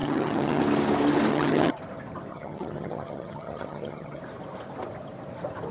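Small motorboat's outboard motor running with a steady hum over rushing water, cut off abruptly about two seconds in. Then quieter water lapping and trickling along a boat's hull, with a faint steady hum underneath.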